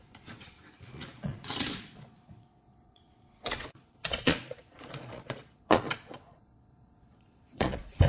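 Die-cast Hot Wheels cars clicking and rattling against a plastic playset track as they are set down and pushed along. The clatter comes in several short bunches with quiet gaps between.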